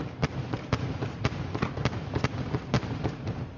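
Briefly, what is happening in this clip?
Daytime fireworks barrage of coloured-smoke shells.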